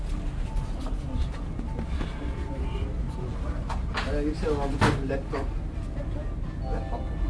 atmo in einem spielsalon, mittags
project: :resonanzen - neanderland soundmap nrw: social ambiences/ listen to the people - in & outdoor nearfield recordings